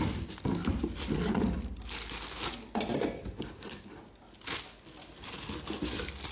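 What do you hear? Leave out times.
Unboxing handling noise: stainless steel mixer-grinder jars and lids knocking and scraping against each other and the cardboard box, with rustling of cardboard and plastic wrapping. A few sharper knocks stand out.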